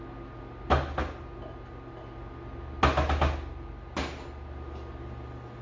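Knocks of a spatula and a clear mixing bowl as cream cheese is scraped and tapped out into a food processor bowl: two knocks about half a second in, a quick run of four or five in the middle, then one more.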